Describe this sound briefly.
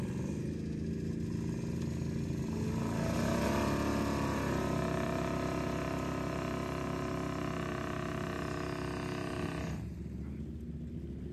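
Side-by-side UTV engine running under load during a cable winch recovery from deep water.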